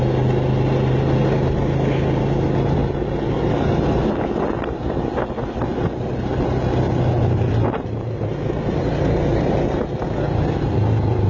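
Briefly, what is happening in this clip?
ATV engine running under way, heard from the rider's seat.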